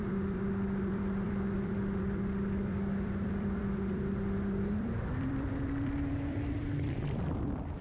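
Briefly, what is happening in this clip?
Electric motor and propeller of a Carbon-Z Cessna 150 RC floatplane heard from on board: a steady loud drone over a rush of airflow noise.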